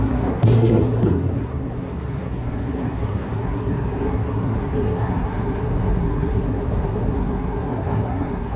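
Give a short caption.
Steady road-traffic noise from cars driving along a city street.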